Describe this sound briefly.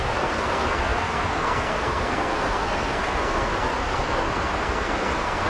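Creek water running steadily, an even rushing noise.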